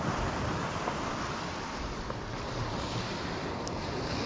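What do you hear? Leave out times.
Sea waves washing on the shore, a steady noisy wash that swells and ebbs, with wind buffeting the microphone.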